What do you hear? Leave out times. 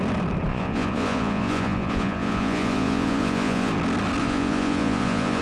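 Dirt bike engine running loud under the rider, its pitch rising and falling with the throttle over rough trail, with a constant rushing noise over it.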